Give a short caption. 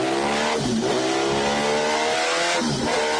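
BMW HP4 sport bike's inline-four engine running through an Austin Racing exhaust on a dynamometer.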